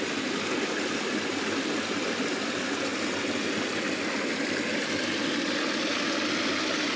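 A stream running, a steady rush of water that cuts off suddenly near the end.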